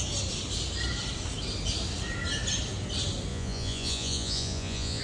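Several birds calling at once: chirps and squawks overlapping, with a few short whistled notes, over a low steady rumble.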